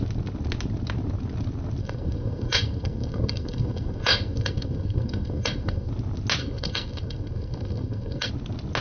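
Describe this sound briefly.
Birch logs burning in an open fireplace.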